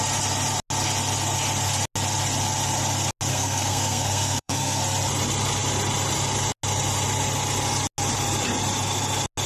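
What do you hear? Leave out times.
Hydraulic chopped-hay bagging baler running: a steady machine hum from its motor and conveyor that swells louder and eases off several times.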